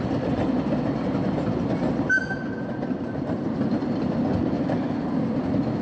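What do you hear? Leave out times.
15-inch gauge miniature steam train running past, a steady rumble of its wheels and coaches on the track.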